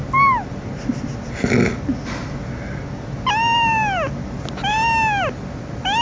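Young kitten meowing in complaint while held for treatment: one short meow, then three longer meows, each rising and then falling in pitch.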